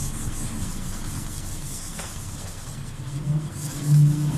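Whiteboard eraser rubbing across the board, wiping off marker drawing with a soft, scratchy hiss.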